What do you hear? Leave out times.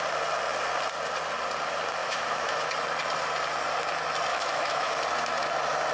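Valmet 840.3 forwarder's diesel engine running steadily as the loaded machine drives slowly on its tracked bogies.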